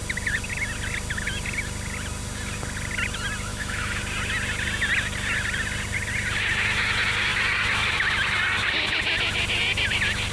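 An emperor penguin colony calling: many overlapping high, warbling calls that build up and grow louder through the second half.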